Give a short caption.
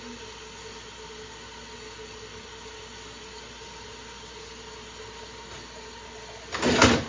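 Kitchen faucet running steadily into a stainless-steel sink as dishes are washed by hand.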